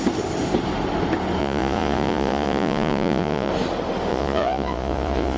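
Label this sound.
train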